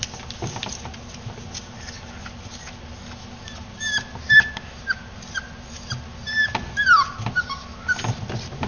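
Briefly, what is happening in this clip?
Bullmastiff puppies about five weeks old squeaking and whimpering.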